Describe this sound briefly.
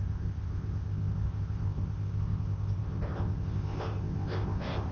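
A low steady rumble, like a running engine or motor, growing slowly louder.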